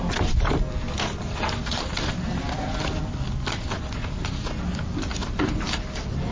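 Sheets of paper rustling and crackling as a stack of pages is lifted and leafed through. There is one louder thump just under half a second in.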